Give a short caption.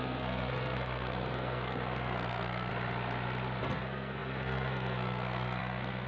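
Fiat 480 tractor's three-cylinder diesel engine labouring under a heavy load as it pulls a trolley piled high with sugarcane. It runs as a loud, steady drone whose pitch dips briefly a few times.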